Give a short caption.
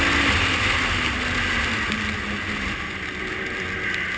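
Snowmobile engine running at speed through deep snow, its pitch rising and falling again and again as the throttle opens and eases.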